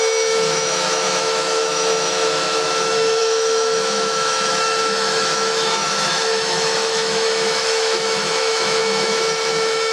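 A CNC router's spindle runs at a steady, high, whining pitch together with the rushing of a dust extractor drawing through the brush dust shoe, as the machine carves a pine board.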